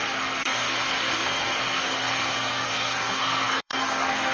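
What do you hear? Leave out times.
Electric heat gun running steadily, its fan blowing hot air across wet epoxy resin with a steady motor hum underneath.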